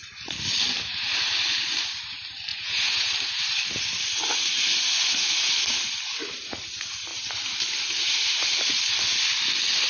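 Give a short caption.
Leafy brush rustling with scattered twig snaps as an Asian elephant pushes through it, over a steady hiss.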